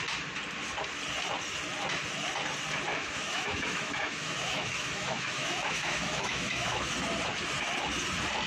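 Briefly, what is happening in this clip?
Epson L1300 inkjet printer printing: the print head carriage shuttles back and forth across the sheet, with a run of irregular clicks and ticks from the mechanism.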